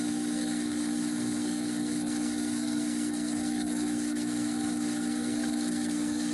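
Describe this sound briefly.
Steady low electrical hum, several fixed tones together, with no distinct stirring or ladle sounds standing out.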